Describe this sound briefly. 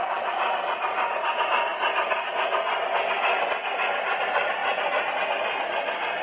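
G scale model steam locomotive running along the rails.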